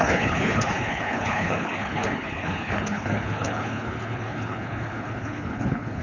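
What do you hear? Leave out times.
Caterpillar 140H motor grader's diesel engine running, its pitch rising and falling several times as the revs change.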